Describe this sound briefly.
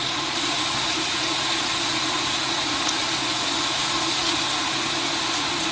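Steady sizzle of beef and jalapeños cooking on the grill dome of an electric hot pot-and-grill, with a low hum under it and a couple of faint ticks.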